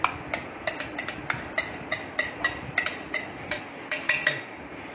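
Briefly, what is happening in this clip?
Metal spoon tapping and scraping against a small stainless-steel bowl and steel pot as garlic paste is knocked out.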